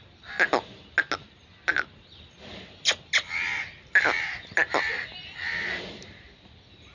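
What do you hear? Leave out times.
Birds calling and chirping.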